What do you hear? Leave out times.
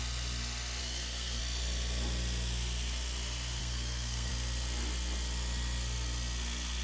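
Electric straight-knife cloth cutting machine running steadily, its vertical reciprocating blade cutting through fabric, with a constant motor hum.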